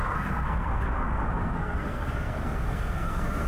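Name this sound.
traffic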